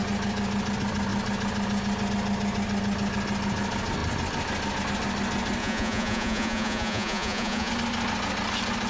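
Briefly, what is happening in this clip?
Citroën Jumper 2.2 HDi four-cylinder diesel engine idling steadily.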